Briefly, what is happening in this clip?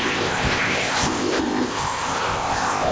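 Off-road race vehicles' engines revving hard through loose dirt, the pitch rising and falling again and again as the throttle is worked.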